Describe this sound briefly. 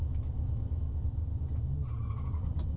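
Mazda RX2's turbocharged 13B twin-rotor rotary engine idling, heard from inside the cabin as a loud, steady low rumble.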